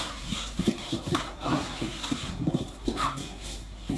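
Hands rubbing and massaging crushed garlic into raw bone-in beef in a stainless steel tray: irregular wet rubbing, squelching and light slapping of hands on meat.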